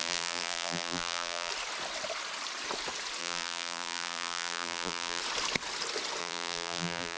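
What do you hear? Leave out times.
Steady rushing of a mountain stream, with a few faint scattered knocks.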